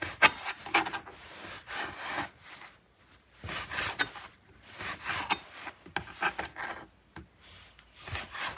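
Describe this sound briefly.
Chef's knife sawing through slices of soft bread on a cutting board: short rasping strokes in repeated bursts, with occasional sharp taps as the blade meets the board.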